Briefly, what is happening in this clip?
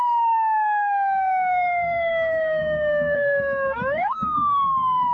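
Emergency vehicle siren wailing loudly.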